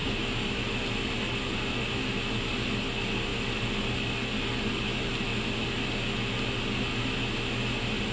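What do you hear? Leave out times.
TIG welder arc on DC.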